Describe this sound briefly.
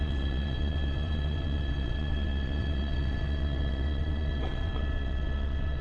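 Helicopter in flight heard from inside the cabin: a loud, steady rumble of rotor and engine with several steady high whining tones over it.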